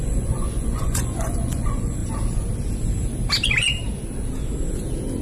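Sooty-headed bulbul giving a few short chirping calls, the loudest a quick cluster of falling notes about three and a half seconds in.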